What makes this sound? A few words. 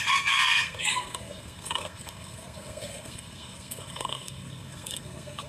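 chicken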